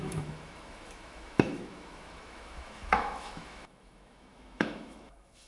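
Several short knocks and clicks of a restored axe being handled and set down on a wooden tabletop, spaced a second or more apart, the strongest about three seconds in.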